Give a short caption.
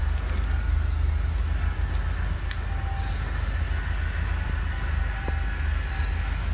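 Tabby cat purring steadily while its head is stroked.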